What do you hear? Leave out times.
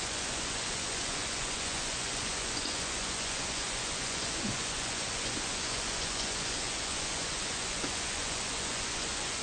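Steady hiss of recording noise.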